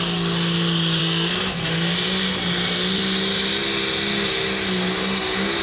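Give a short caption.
Turbocharged engine of a John Deere light limited super stock pulling tractor running flat out under load as it drags the sled, with a high turbo whine over the engine note, whose pitch wavers a little.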